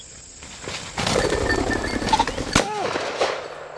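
A single shotgun shot about two and three-quarters seconds in, fired at a flushed pheasant. It is the loudest sound, inside a rustling noise that builds from about a second in. The sound cuts off abruptly just before the end.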